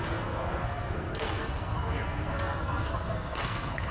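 Badminton rackets striking a shuttlecock: two sharp cracks about two seconds apart, over a background murmur of voices in a large sports hall.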